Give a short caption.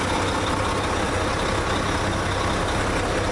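Diesel engine of a 2015 Mack dump truck idling steadily, heard from inside the cab.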